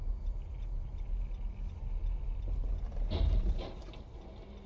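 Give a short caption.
Dashcam recording from inside a moving car on a snowy road: steady low road and engine rumble.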